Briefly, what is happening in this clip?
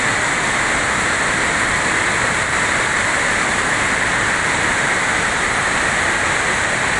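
Torrent of brown floodwater rushing over rocks: a steady, loud rushing of churning water.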